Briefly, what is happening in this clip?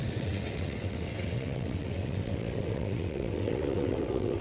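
BNSF GE diesel locomotives (an ES44C4 leading two Dash 9-44CWs) running past under power: a steady low engine drone.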